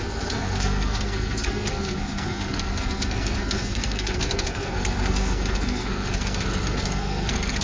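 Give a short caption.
Tractor engine running steadily under way, heard from inside the cab, with the cab and front-end loader rattling and knocking over the rough dirt track.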